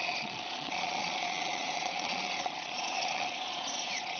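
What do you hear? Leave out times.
Electric angle grinder fitted with a crimped wire cup brush, running steadily at full speed.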